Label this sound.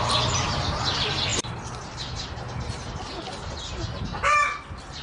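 bird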